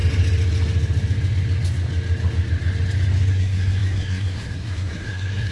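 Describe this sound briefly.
Diesel freight locomotives passing close by, their engines running with a deep steady throb.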